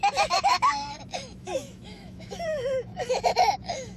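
Young boys laughing and giggling in high-pitched bursts of quick repeated ha-ha pulses, with one run in the first second and another cluster about three seconds in.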